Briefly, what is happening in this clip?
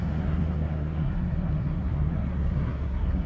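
Vehicle engine running steadily with tyre and road noise while driving, heard from inside the cab.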